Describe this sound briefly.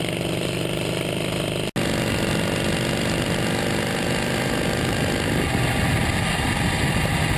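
1926 Excelsior Super X motorcycle's V-twin engine running hard at speed.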